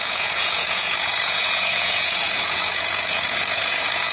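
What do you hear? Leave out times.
Lego Technic 4×4 model's electric motor and plastic gear train running steadily, a dense high whirring whine with occasional faint clicks.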